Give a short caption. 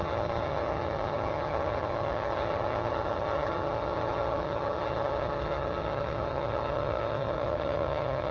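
Small moped engine running steadily under way.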